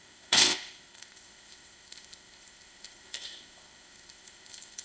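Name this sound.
scissors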